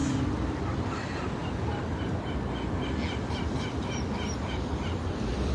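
A rapid series of short, high animal calls, about four a second, lasting a few seconds, over a low steady rumble that grows stronger near the end.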